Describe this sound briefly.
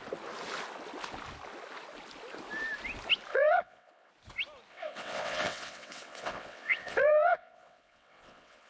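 A steady noisy hiss.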